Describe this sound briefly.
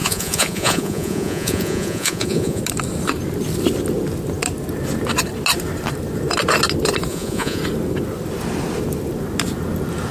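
Wood campfire crackling with scattered sharp pops under a camp kettle on the boil, over a steady low rumble.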